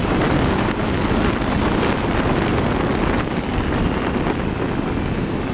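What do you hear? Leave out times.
Motorcycle engine running under way, with wind rushing over the microphone.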